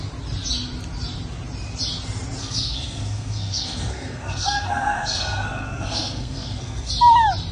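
Steady, repeated high-pitched chirping, about one and a half chirps a second, with one short falling squeak near the end that is the loudest sound.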